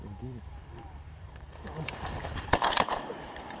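Two loud shotgun shots about a third of a second apart, near the end, fired by two hunters almost together.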